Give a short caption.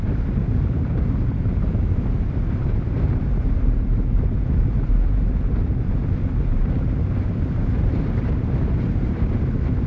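Steady wind buffeting on the microphone of a camera moving along a street, with a low, even rumble underneath.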